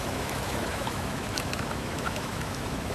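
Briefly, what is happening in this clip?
Seaside ambience: sea water washing against shoreline rocks, with wind on the microphone and a low steady hum underneath.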